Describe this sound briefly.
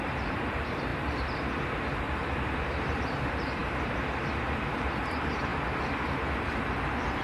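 Steady, even rumble of distant city traffic heard from high above.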